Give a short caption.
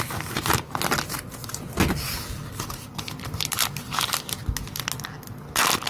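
Foil trading-card booster pack crinkling as it is handled and torn open.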